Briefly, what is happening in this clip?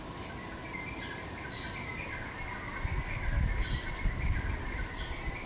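Wild birds chirping.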